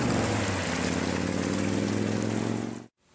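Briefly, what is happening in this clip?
A steady rush of flowing floodwater.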